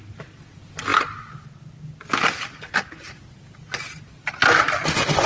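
A small clear plastic jewelry box being handled: a few scattered sharp plastic clicks, the loudest about three-quarters of the way through, followed by about a second of crackling.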